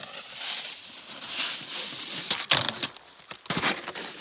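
Snowboards sliding over snow: a steady scraping hiss from the boards' edges and bases, with a few sharp knocks about two and a half and nearly four seconds in.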